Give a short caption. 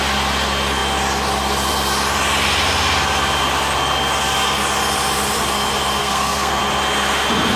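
Industrial grain-and-flour suction machine running steadily, its floor nozzle sucking up spilled cornmeal from a concrete floor.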